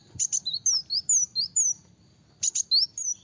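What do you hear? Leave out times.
Male ruby-cheeked sunbird singing.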